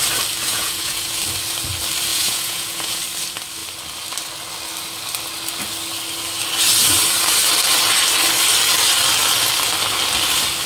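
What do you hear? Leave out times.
Vegetables sizzling as they fry in a hot nonstick pan, turned and stirred with a spatula.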